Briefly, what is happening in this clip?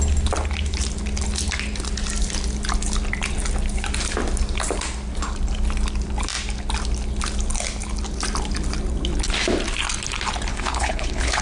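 Siberian huskies chewing raw chicken drumsticks close to the microphone.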